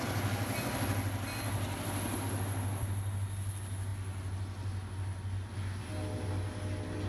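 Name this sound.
freight train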